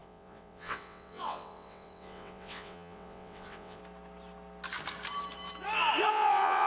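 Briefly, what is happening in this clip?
Electric fencing scoring box sounding a steady high beep as an épée touch registers.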